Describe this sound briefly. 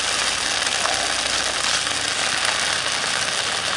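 Chicken grilling on a bamboo skewer over charcoal embers: faint crackling.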